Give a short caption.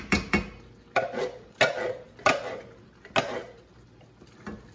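A large tin can of crushed tomatoes emptied into a white enamelled pot.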